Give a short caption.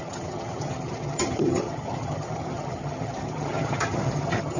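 Shrimp, bean sprouts and vegetables sizzling in an aluminium pot, with a metal ladle knocking against the pot as they are stirred.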